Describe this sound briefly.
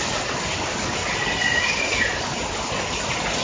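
Steady rain falling, a continuous even hiss of drops that does not let up.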